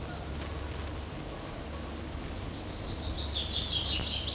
Inishail in Loch Awe, UK - Chapel of St Fyndoca
Alba / Scotland, United Kingdom, 8 May 2022, 12:12